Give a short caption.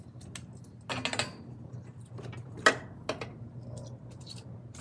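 Short hisses of an aerosol can of brake cleaner sprayed into the engine block's head-bolt holes to flush out oil and debris, with small clicks from handling the can.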